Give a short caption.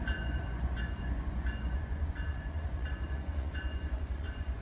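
Florida East Coast Railway diesel locomotives idling with a deep steady rumble.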